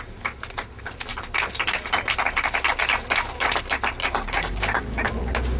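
A small group clapping: scattered, uneven claps that thicken a second or two in and thin out again. A low rumble comes in near the end.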